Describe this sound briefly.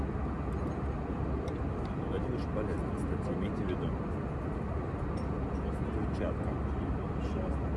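Steady low cabin noise of an airliner in flight, with faint light clinks of knife and fork on a plate now and then.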